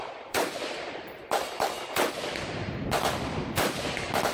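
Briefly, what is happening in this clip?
AR-style semi-automatic rifle firing single shots at an uneven pace, about fifteen in all.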